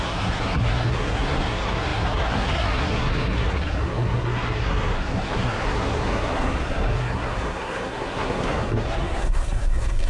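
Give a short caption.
Breaking waves and rough lake water washing around a canoe, with wind on the microphone.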